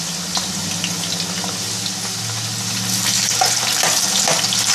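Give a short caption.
Fresh-cut potato sticks deep-frying in hot oil in a pan: a steady sizzle with crackling bubbles.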